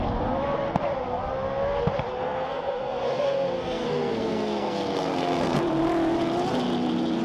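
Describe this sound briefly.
A pack of sports sedan race cars accelerating hard off the race start, several engines at once with overlapping pitches rising and falling through gear changes as the field pulls away.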